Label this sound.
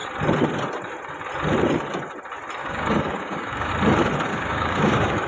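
tractor engine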